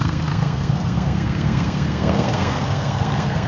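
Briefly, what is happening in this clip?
Several enduro dirt bike engines running and revving under load on a steep, rutted hillclimb, a steady dense engine sound.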